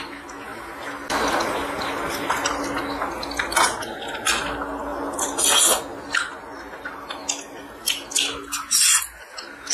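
Eating rice and curry by hand from a steel plate, heard close up: fingers squishing and mixing rice against the metal, with sharp clicks and wet chewing and lip-smacking sounds, over a faint steady hum.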